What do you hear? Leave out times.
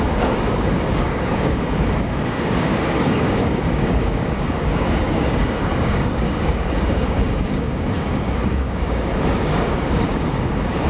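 Container freight train rolling steadily past, a continuous rumble of wagon wheels on the rails with irregular clicks over rail joints.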